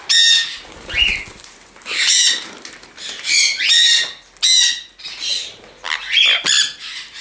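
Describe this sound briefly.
Sun conures screeching.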